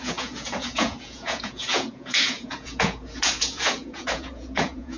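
Handling noise from a handheld phone being moved around: a string of irregular soft rubs, taps and scrapes.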